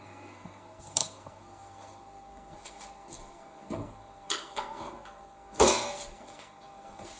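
Knocks and clatters of a washing machine's front panel being handled and fitted against the cabinet: a sharp knock about a second in, a few lighter knocks a little past the middle, and the loudest clatter near the end.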